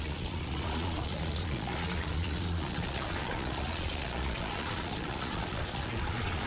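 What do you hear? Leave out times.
Water trickling steadily in a small garden water feature with a wooden waterwheel, over a low background rumble.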